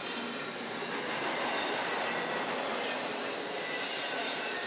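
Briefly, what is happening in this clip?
Double-stack intermodal freight cars rolling past close by: the steady noise of steel wheels running on the rails, with a few brief high-pitched wheel squeals.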